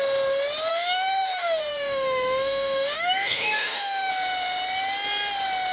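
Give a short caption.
Flex-shaft rotary tool spinning a rounded-end carbide burr as a lathe tool post grinder, cutting a slot in steel. It makes a steady high whine whose pitch sags as the burr bites into the cut and climbs back as it frees up.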